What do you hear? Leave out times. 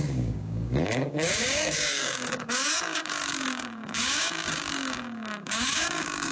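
Infiniti G35's V6 through a straight-piped exhaust, free-revved while parked.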